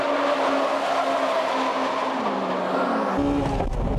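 Honda Integra Type R race cars' 1.8-litre VTEC four-cylinder engines running hard, with tyres squealing through a corner. The engine note drops a little about three seconds in. Just after, the sound switches abruptly to a deeper, closer engine heard from inside a car.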